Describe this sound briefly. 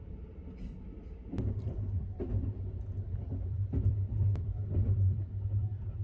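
Cabin rumble of the Sunrise Express, a 285 series electric sleeper train, running on the line, heard inside a sleeping compartment.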